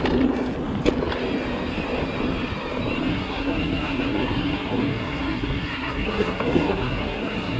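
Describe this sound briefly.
Electric mountain bike ridden over a dirt trail: a steady wavering motor whine over tyre rumble, with frequent small rattles and knocks as the bike goes over bumps.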